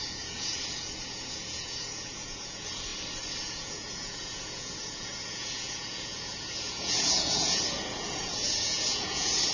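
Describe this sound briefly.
Hand torch flame hissing steadily as it heats a spot on a steel excavator stick to reshape the warped metal.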